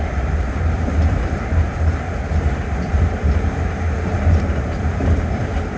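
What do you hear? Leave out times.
Inside the car of an Osaka Metro New Tram 200 series, a rubber-tyred automated guideway train running at speed: a steady low rumble from the tyres on the guideway, with a faint steady tone over it.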